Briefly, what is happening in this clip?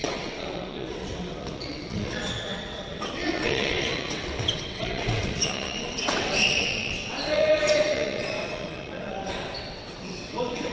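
Badminton rally in an echoing indoor hall: several sharp racket strikes on the shuttlecock, with sneaker squeaks and footfalls on the court and voices in the background.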